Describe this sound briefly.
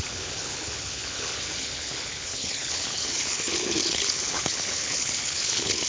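Tap running steadily into a bathroom sink while a man washes bent over the basin.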